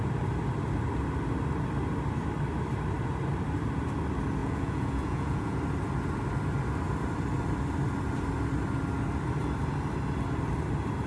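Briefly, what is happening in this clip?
Cabin noise inside a Boeing 737 MAX 8 on descent: a steady low rumble of airflow and the CFM LEAP-1B engines, with faint humming tones that fade in and out.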